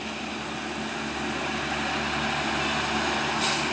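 Diesel engine of an approaching Hino dump truck, a low, steady drone that grows gradually louder as it comes up the road.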